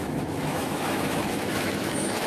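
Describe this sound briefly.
Plastic courier mailer bag crinkling and rustling as it is opened and handled, with many small crackles.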